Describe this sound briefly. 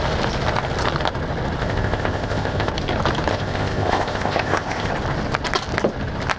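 A car's engine running slowly while its tyre rolls over wrapped chocolate bars and cardboard boxes, crackling and crunching the wrappers and packaging.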